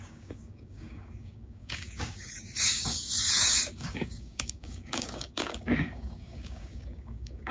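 Screw cap twisted off a plastic drink bottle, with a loud hiss starting about one and a half seconds in and lasting about two seconds, followed by scattered sharp clicks of bottle handling and drinking.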